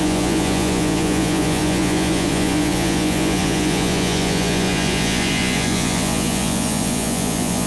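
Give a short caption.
Wood-Mizer portable bandsaw sawmill's engine running steadily, warming up before the first cut, its pitch shifting slightly a few times.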